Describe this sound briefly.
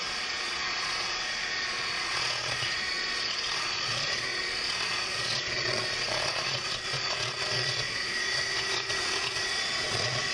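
Electric hand mixer running steadily with its beaters whipping butter and powdered sugar in a steel bowl for buttercream.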